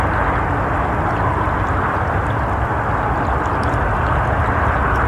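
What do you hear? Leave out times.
River water rushing steadily, with a low steady rumble underneath.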